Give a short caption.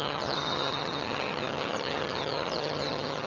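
Outdoor ambience of many birds chirping: quick, downward-sweeping calls repeated over a steady background hiss.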